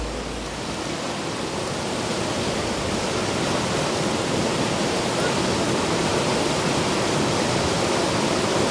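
Whitewater river rapids rushing, a steady even wash of churning water that grows slightly louder over the seconds.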